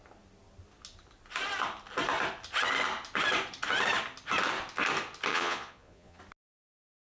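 Cordless drill driver driving a wood screw through a brass bracket into a wooden skirting board, the motor run in a string of short pulses, about two a second, then cutting off suddenly.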